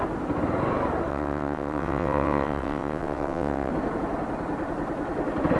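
Motorcycle engine running steadily at low speed, rising briefly twice.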